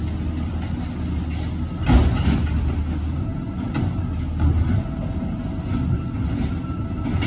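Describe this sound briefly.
Garbage truck working along the street.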